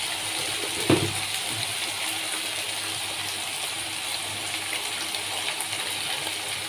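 Onion-tomato masala sizzling steadily in oil in a kadai, a continuous hiss with a few faint crackles. There is one short knock about a second in.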